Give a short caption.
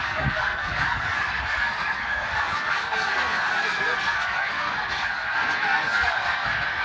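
A huge flock of snow geese calling in flight overhead: a dense, unbroken mass of overlapping honks that goes on without a pause.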